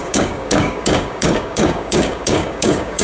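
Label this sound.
mortar and pestle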